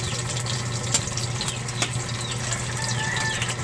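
Hot dogs frying in hot oil in a metal wok: a steady sizzle full of small crackles and pops, over a low steady hum.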